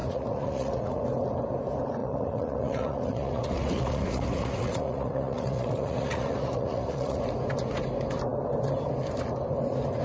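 A concrete mixer's small engine runs at a steady drone throughout, with faint clicks of buckets being handled. A single low thump stands out near the end.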